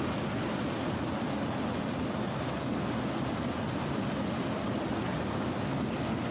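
Steady rush of water pouring over a concrete dam spillway and churning into whitewater below.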